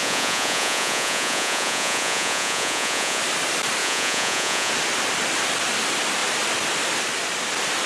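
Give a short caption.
Waterfall cascading over stepped rock ledges, a steady rush of falling, splashing water close to the microphone.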